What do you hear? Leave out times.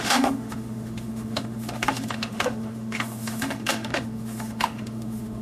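Light clicks and rustles of a thin thermostat wire being handled and moved about among the wiring in a wooden controller box, over a steady low hum.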